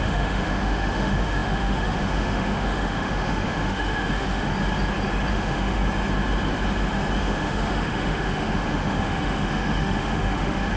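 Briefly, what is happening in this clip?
Southeastern Class 395 'Javelin' electric multiple units passing, a steady rumble with a high tone held throughout.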